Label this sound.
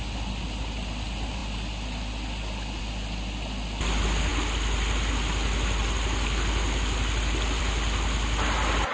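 stream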